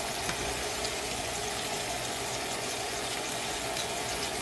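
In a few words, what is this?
frying food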